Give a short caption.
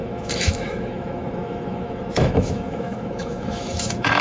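A few light clicks and knocks of small hard objects being handled.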